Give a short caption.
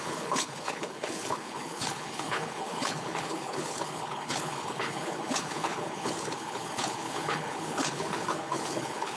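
Vertical sachet packing machine running.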